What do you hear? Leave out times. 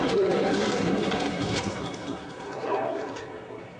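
Diesel freight locomotive's multi-chime air horn sounding two long blasts, a short one and a long one, the standard signal for a grade crossing, as the train approaches.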